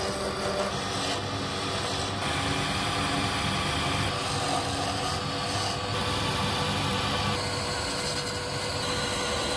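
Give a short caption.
Wood lathe spinning a wooden blank while a turning tool cuts into it, a loud steady scraping over the motor's hum.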